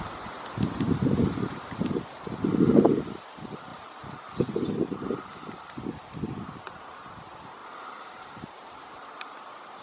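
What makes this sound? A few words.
wind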